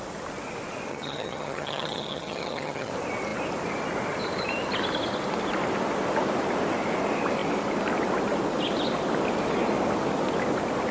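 Steady rushing water, slowly growing a little louder, with faint high chirps now and then.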